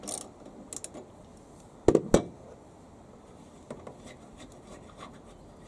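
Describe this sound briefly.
Socket ratchet on an extension bar undoing the battery hold-down bolt.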